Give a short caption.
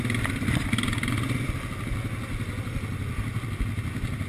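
Quad bike engine running under the rider.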